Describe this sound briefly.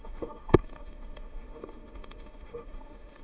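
Underwater sound picked up by a submerged camera: a steady muffled gurgle of moving water with a low rumble, scattered with many sharp clicks.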